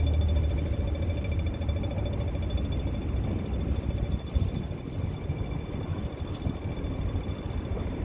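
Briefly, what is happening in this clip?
City street traffic noise, a steady low rumble, with thin steady high-pitched tones running through it.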